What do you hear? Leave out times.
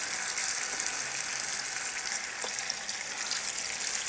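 Passata and browned mince sizzling in a hot cast-iron skillet over glowing charcoal while being stirred with a wooden spoon, with a few faint clicks.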